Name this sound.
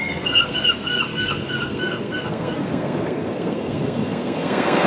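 waves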